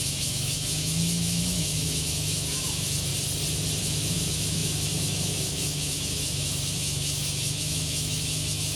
榕堤, Tamsui District 新北市 - Sitting next to the riverbank
Sitting next to the riverbank, Bird calls, Cicadas cry, Traffic Sound, There are fishing boats on the river
Zoom H2n MS+XY
Tamsui District, New Taipei City, Taiwan, 18 July, 07:22